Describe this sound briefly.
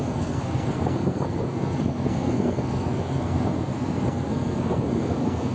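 LCT landing-craft cargo vessel's diesel engines running steadily under way: an even, low drone with no change in pace, mixed with wind noise on the microphone.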